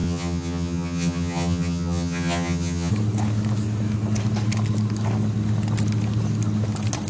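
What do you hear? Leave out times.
A vehicle engine idling close by, a steady low hum that does not change. Many short light clicks and ticks come over it throughout.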